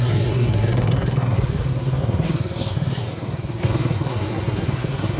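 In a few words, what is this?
engine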